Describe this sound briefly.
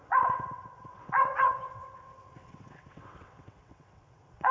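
Mountain feist barking at a treed squirrel.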